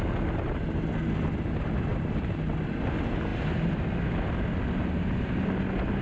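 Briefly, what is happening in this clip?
2009 Yamaha Vector snowmobile's four-stroke three-cylinder engine running under way.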